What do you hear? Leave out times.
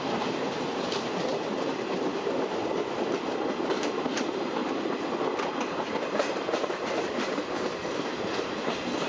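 Stainless-steel Budd-Mafersa passenger car rolling along the track, heard from an open window. The wheels on the rails make a steady rush, with a few sharp clicks scattered through it.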